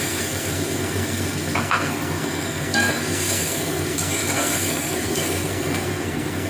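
Spatula stirring a fried spice paste in a kadai on a gas stove just after a little water has gone in, with a steady sizzle and a few knocks of the spatula against the pan.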